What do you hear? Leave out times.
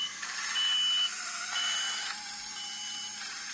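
Electric motors and plastic gears of a Lego Power Functions tractor-trailer whirring as it drives across a tile floor.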